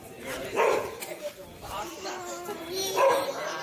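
A dog barking: one bark about a second in and another just past three seconds.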